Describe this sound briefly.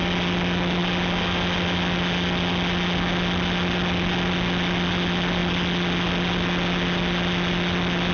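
Electric motor and propeller of an RC Super Cub LP floatplane, heard from a camera on the plane in flight. It makes a loud, steady drone at an unchanging pitch, with a high whine on top and rushing air noise.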